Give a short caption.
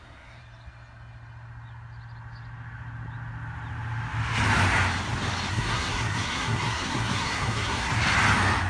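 Two express trains passing at speed on the East Coast Main Line, a CrossCountry High Speed Train and a Virgin Trains East Coast train, one after the other.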